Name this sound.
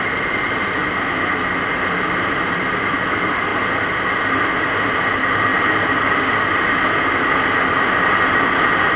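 engine room machinery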